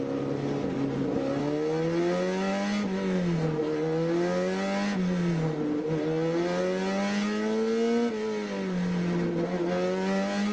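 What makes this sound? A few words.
race car engine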